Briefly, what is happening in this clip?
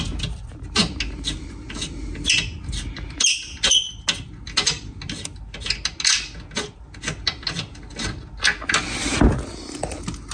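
Ratcheting spanner clicking in short runs as engine-mount bolts are worked loose.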